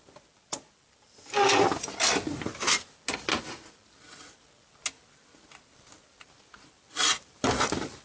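A motherboard being handled and turned over on a work surface: rubbing and scraping, with scattered light clicks and knocks. The longest stretch of scraping comes about one and a half seconds in, and a shorter burst comes near the end.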